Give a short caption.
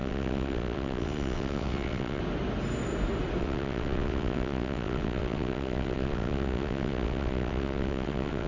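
Korail Line 4 electric multiple unit running at speed, heard from inside the passenger car: a steady rumble of wheels on rail and running gear.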